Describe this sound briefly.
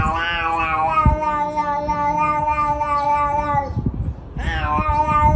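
Domestic cat yowling in a standoff with another cat.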